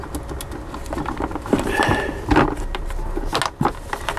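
Cables being handled and routed inside a wooden cabinet: scattered clicks, rattles and knocks, the loudest about halfway through and a quick pair a second later, over a low steady hum.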